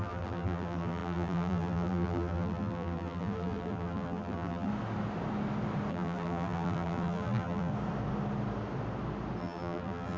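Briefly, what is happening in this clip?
MTR M-Train electric multiple unit arriving and braking to a stop at a platform.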